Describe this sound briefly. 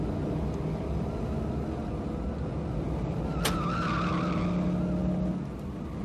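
Austin Rover Montego 1.6 saloons driven hard: engines running steadily at high revs.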